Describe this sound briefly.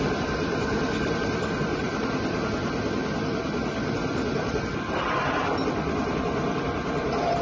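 CNC lathe running under cut: the spindle and chuck spinning a metal bar while the tool turns it and coolant sprays, a steady dense machine noise.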